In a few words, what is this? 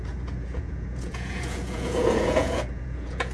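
cake scraper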